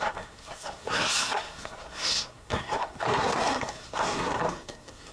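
Handling noise close to the microphone: irregular rustling and scraping with a few knocks, in several short bursts.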